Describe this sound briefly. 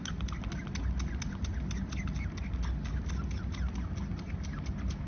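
A brush scrubbing a wet, lathered piglet in quick repeated strokes, with a few short low grunts.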